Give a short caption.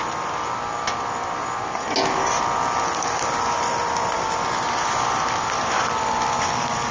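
Steady background hiss.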